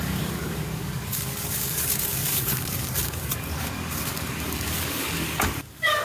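Steady rumble of car and street noise with small knocks and rustling as a car's rear door is opened and a plastic bag of laundry is lifted out. One sharp thud about five and a half seconds in.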